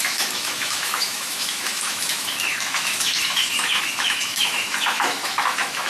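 Tapioca-battered tofu deep-frying in hot oil in a pan, the oil sizzling and crackling steadily with many small pops.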